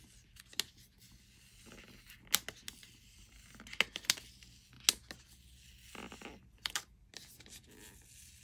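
Adhesive seal sticker being peeled off a cardboard product box, giving a handful of short, sharp crackling tears at irregular intervals with quiet handling in between.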